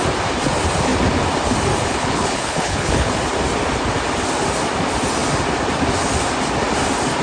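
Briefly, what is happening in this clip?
Steam-hauled passenger carriages running along the track, heard from an open carriage window as a steady rumble and rush of noise. Faint, on-and-off high wheel squeal comes from the curve.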